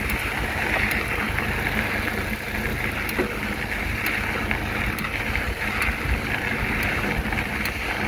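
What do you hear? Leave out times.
Wind buffeting the microphone and bicycle tyres rolling along the trail during a ride.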